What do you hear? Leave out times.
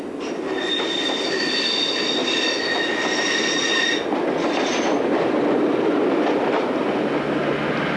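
A first-generation diesel multiple unit passing close beneath and running away down a single track.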